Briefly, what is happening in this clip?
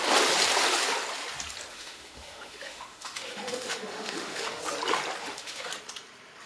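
Water splashing in a bathtub.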